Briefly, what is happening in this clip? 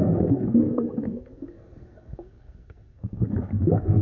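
A snorkeller's breathing through the snorkel, heard through an underwater camera.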